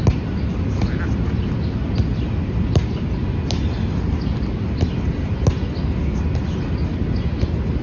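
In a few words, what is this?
soccer ball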